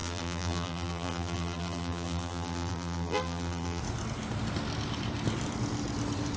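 Steady low hum of motor vehicles and traffic, with a short sharp sound about three seconds in and a faint held tone near the end.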